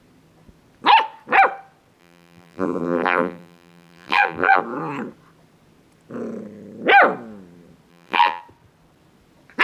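Springer spaniel puppy yapping and growling in bouts: short, high barks, often in quick pairs and once three in a row, between low rough growls that run into barks.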